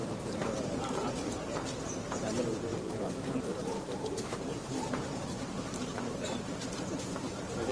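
Indistinct chatter of a small group walking together, with scattered footsteps and light clicks.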